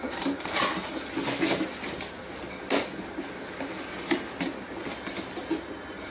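A cardboard product box being handled and opened by hand: a few sharp taps and knocks on the cardboard, about a half, two and a half and four seconds in, with soft rubbing and scraping between.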